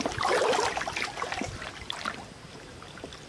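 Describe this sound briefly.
Water splashing and swishing as people wade through a waist-deep stream.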